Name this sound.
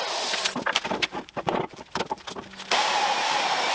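magnetic drill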